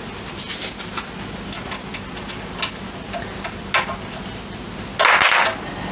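Small metal clicks and scrapes of screwdrivers working a retaining clip onto the spring-loaded height adjuster screw of a reel mower, with a quick clatter of clicks about five seconds in and another about a second later.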